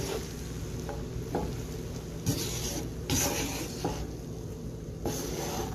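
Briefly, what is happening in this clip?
A spatula stirring and tossing cooked rice in a pan: irregular scraping and rustling strokes with a few sharp taps of the spatula against the pan.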